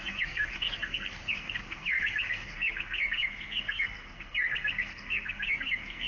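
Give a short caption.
Small birds chirping, a dense run of many short, rapid chirps that thins briefly a couple of times.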